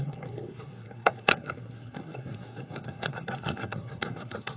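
Phillips screwdriver turning out the screws of a Honda Civic's plastic steering-column cover: small scattered clicks and taps of metal on plastic, with two sharper knocks about one and a half seconds in, over a faint low hum.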